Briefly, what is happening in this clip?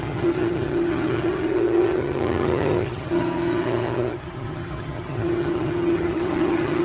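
Ford GT40's V8 racing engine heard from the cockpit at racing speed, rising in pitch as it accelerates.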